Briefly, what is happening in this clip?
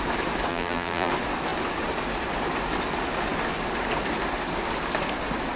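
Steady rain falling, with many sharp ticks of single drops landing close by.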